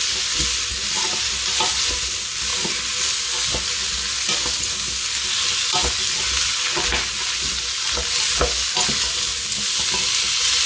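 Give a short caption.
Shredded red cabbage and onion sizzling in oil in a stainless-steel pot while a wooden spoon stirs them, with scattered knocks and scrapes of the spoon against the pot.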